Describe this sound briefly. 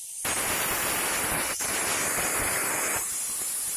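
Steady rushing noise of wind on the microphone.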